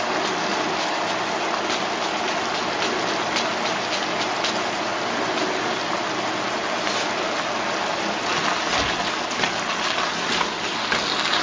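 Sliced beef and onions sizzling steadily in a hot nonstick pan, with sharper crackles and pops growing more frequent from about eight seconds in. Near the end a few dull knocks as a silicone spatula starts stirring the pan.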